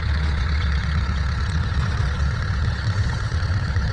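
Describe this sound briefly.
Farm tractor's diesel engine running steadily while pulling a mounted seed drill through tilled soil.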